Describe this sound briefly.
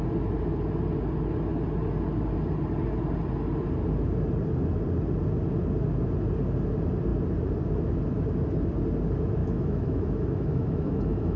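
Steady cabin roar of an Airbus A220-300 in cruise: airflow and engine noise heard from inside the cabin.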